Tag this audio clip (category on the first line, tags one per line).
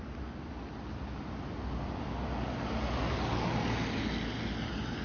Sound effects > Vehicles
car
road
tire